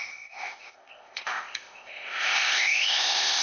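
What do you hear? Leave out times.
Light, ringing metal-on-metal clinks at irregular intervals as steel transformer cores, a steel shaft and a steel plate are knocked and set against one another.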